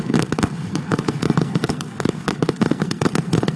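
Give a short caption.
Fireworks display.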